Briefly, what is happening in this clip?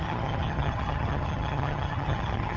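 Diesel semi-truck engine idling steadily.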